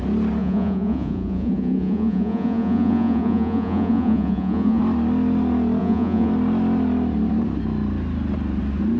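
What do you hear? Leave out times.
ATV engine running under way, its pitch rising and falling over and over as the throttle is opened and eased.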